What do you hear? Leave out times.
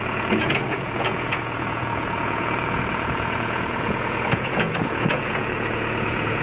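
John Deere 310D backhoe's turbocharged four-cylinder diesel engine running steadily while the backhoe arm is worked.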